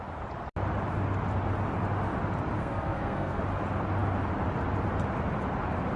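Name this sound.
traffic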